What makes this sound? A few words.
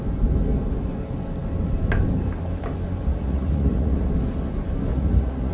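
thunder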